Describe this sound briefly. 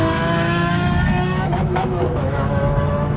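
Lamborghini Murcielago's V12 with a loud aftermarket Larini exhaust accelerating hard.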